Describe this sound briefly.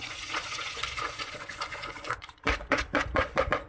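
Jhal muri mix of puffed rice and spices being shaken in a lidded red plastic jug, with plastic clatter and knocks. There is a run of quick rattles.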